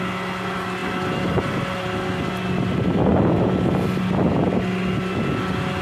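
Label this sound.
diesel engine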